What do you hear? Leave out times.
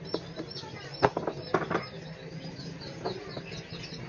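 Claw hammer tapping on a wooden end cap with a bearing set in it, seating the cap into the tube of a belt sander roller. A few scattered knocks.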